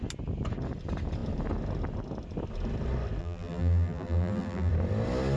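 Rismotor Specar 250 motorcycle taxi's 250 cc water-cooled engine starting on its electric starter and running. Near the end it is revved once, its pitch rising and falling.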